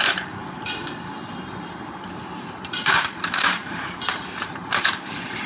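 Hard plastic toy pieces being handled, knocking and clacking together in a few sharp clatters, the loudest two about three seconds in, half a second apart.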